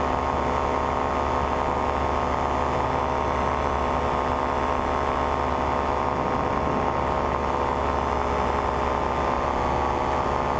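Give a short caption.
A paramotor's engine and propeller run steadily in flight, heard up close.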